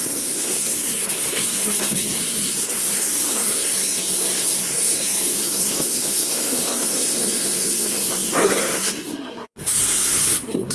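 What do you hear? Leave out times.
3015 fiber laser cutting machine cutting 3 mm mild steel sheet: a steady hiss of assist gas from the cutting head's nozzle.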